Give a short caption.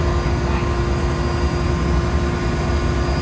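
Crane engine running steadily as it holds a cannon on its sling, a constant low drone with a steady hum over it.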